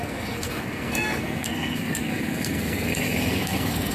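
Busy street ambience: a vehicle engine running steadily under people's voices, with a few sharp clicks.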